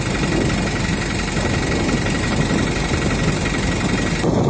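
A truck engine idling close by, running steadily with an even rapid pulse, over low rumble. It cuts off abruptly about four seconds in.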